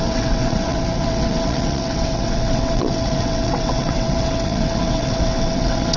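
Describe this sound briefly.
Steady background hum with a constant tone, broken by a few faint, brief taps.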